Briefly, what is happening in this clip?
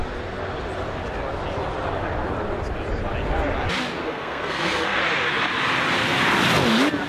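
Bentley Batur's twin-turbocharged 6.0-litre W12 engine driving past at speed.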